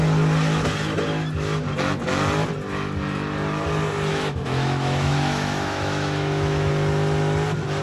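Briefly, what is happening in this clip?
Car engine revving hard, its pitch dropping and climbing back up several times and held high in between, with tyres spinning and squealing under the power.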